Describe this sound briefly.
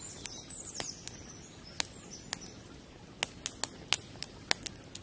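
Birds chirping now and then.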